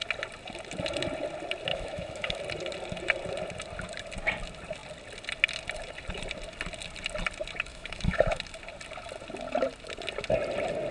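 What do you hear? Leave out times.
Underwater water noise heard through a camera's waterproof housing: a muffled wash of moving water and bubbles with scattered small clicks.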